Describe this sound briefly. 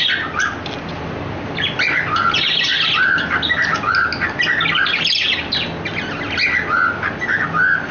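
A group of budgerigars chattering: rapid, overlapping short chirps and harsher squawks, near continuous with a few brief lulls.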